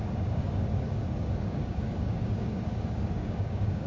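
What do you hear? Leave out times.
Steady low rumble of a running vehicle, even in level with no rise or fall.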